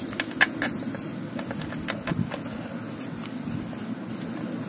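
Small metal clicks and light scraping as a cast iron sealing ring is worked onto a tractor transmission input shaft with a screwdriver: a few sharp clicks in the first second, then fainter ticks.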